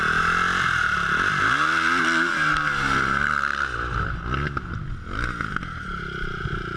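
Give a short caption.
Four-stroke enduro motorcycle engines, one idling steadily while another is revved in repeated short throttle blips, each rising and falling in pitch.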